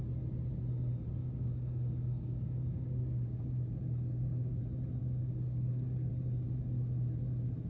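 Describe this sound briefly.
New Holland TX68 Plus combine harvester, with its 310 hp Iveco engine, running steadily under working load while unloading grain through its auger, heard from inside the cab: a loud, even, low hum.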